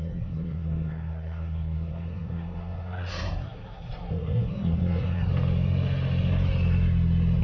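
Pickup truck engine running steadily as the truck works through deep snow, growing louder about four seconds in as it takes more throttle. A short hiss about three seconds in.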